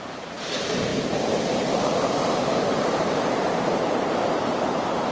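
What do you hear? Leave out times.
Small ocean waves breaking and washing up a coarse-sand beach.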